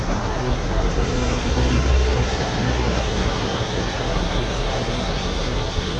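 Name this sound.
street traffic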